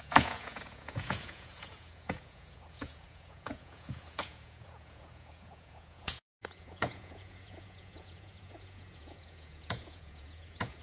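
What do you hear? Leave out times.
Repeated chopping strokes on wood.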